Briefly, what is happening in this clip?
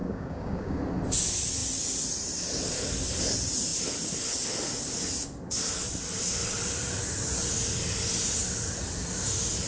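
Compressed-air paint spray gun spraying a motorcycle fuel tank, a steady loud hiss of air and atomised paint.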